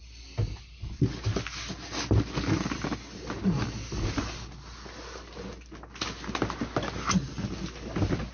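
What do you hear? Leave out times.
Heavy cardboard box being shifted and its flaps handled: cardboard scraping and rustling with scattered knocks and thumps.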